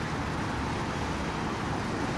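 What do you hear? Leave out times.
Steady city road traffic noise, vehicles passing continuously at street level.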